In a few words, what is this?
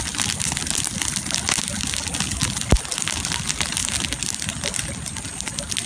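fire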